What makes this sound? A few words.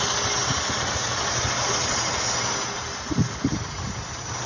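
bus engine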